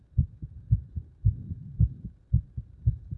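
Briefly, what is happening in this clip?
A strongly beating heart: a steady, regular rhythm of low, deep thumps.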